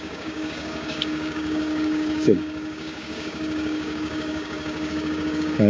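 Small petrol scooter engine running steadily at low speed, a continuous even hum, with a short falling sound about two and a half seconds in.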